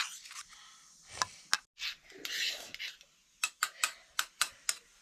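Kitchen utensils clinking against pots and dishes in a series of sharp clicks, with a scraping rub a little after two seconds in and a quick run of clinks in the second half.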